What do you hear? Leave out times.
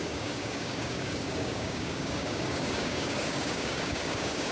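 Strong dust-storm wind blowing steadily through trees and buffeting the microphone.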